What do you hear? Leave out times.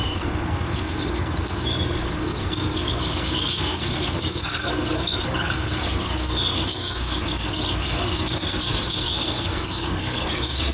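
Small birds chirping and twittering in repeated bursts of rapid high notes, with a few short lower call notes and a faint steady hum underneath.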